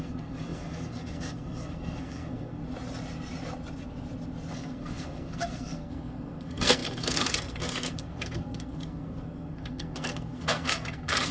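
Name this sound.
parchment paper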